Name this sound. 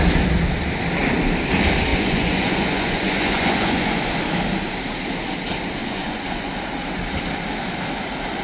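waves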